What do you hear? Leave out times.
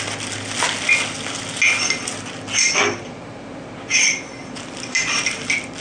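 Plastic packaging being torn open and unwrapped by hand.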